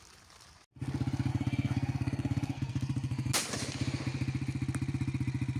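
An engine chugging steadily and fast, starting abruptly about half a second in, with one sharp gunshot from a 12-bore shotgun about two and a half seconds later.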